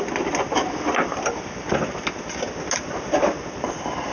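A few light, irregular clicks and taps from wires and leads being handled against the radio's metal chassis and circuit board during rewiring.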